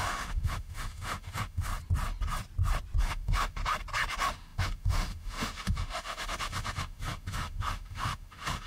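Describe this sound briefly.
Rubber-bristled brush scrubbing foam upholstery cleaner into a fabric car seat, in quick, even back-and-forth strokes. The foam is being brushed into the fibres to lift a stain.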